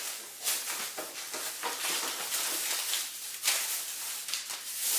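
Plastic shopping bag rustling and crinkling as hands rummage through it and pull items out, in irregular bursts with a few sharper crackles.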